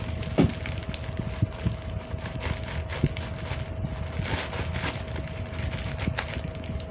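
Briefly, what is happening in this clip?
Plastic bags and clothing being handled.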